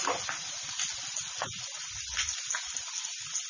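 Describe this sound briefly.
Chopped garlic, spring onion and capsicum sizzling in hot oil in a frying pan on a high flame: a steady hiss with scattered light pops and crackles.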